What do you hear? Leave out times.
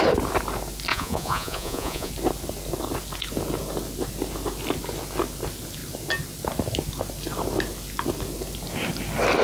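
Close-up eating of instant noodles: steady chewing with many small wet mouth clicks, and three louder slurps of noodles.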